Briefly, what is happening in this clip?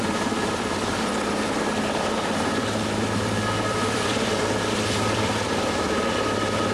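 Aerospatiale AS332L1 Super Puma twin-turbine helicopter hovering close by: a steady, loud rotor thrum with a constant turbine whine over it.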